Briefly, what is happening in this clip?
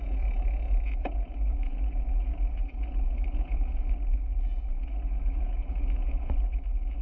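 Steady wind rumble and road noise from a bicycle rolling along a city street, picked up by a bike-mounted camera's microphone, with a few sharp knocks from bumps in the road.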